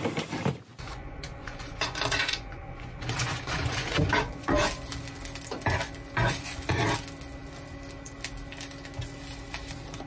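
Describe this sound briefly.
Cooking at a nonstick frying pan: scattered knocks and clatter of a wooden spatula and food dropping into the pan.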